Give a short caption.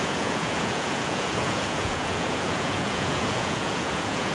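Rushing whitewater of a river rapid: a steady, even rush of water with no pauses.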